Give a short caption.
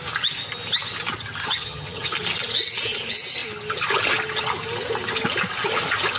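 Great kiskadee calling.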